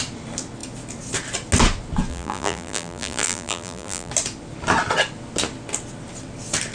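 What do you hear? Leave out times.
Trading cards being handled and sorted on a table: soft rustles of card stock with scattered sharp clicks.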